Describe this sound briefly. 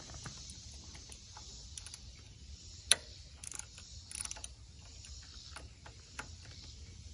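Hand ratchet wrench clicking as bolts on a tractor's sheet-metal panel are turned, with scattered small metal clicks and a few sharper metal knocks.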